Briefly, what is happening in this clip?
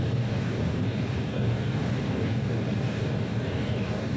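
Steady low rumble of airflow and engines heard inside an Airbus A321 cockpit descending on final approach.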